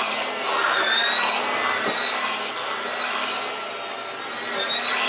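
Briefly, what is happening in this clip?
Bissell Pet Hair Eraser Turbo Rewind upright vacuum cleaner running, its motor whine wavering up and down in pitch as it is worked.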